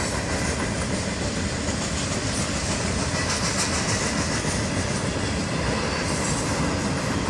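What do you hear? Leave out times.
Freight train's cars rolling past steadily, steel wheels running on the rails.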